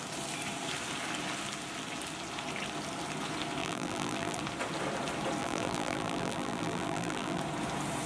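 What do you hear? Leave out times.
Cooking oil in a large iron kadai over a steady background rush, with a ladle moving through the oil.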